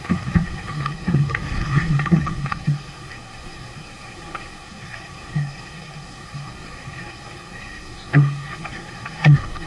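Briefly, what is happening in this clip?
A sailing yacht under way: water rushing and slapping along the hull, swelling louder in stretches, with a few sharp knocks and clicks from deck gear.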